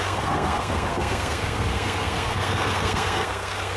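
Motorboat under way: a steady engine drone under wind rushing over the microphone, with the hull slapping against small waves and wakes several times, the hardest slap a little after three seconds in.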